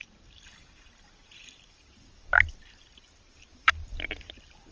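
Water sloshing and bubbling against an underwater camera, with a low rumble of moving water and a few short gurgles. The loudest gurgle comes about halfway through, followed by a sharp click.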